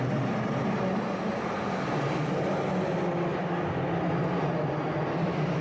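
Steady engine-like drone of a radio-controlled model articulated dump truck driving loaded through loose dirt.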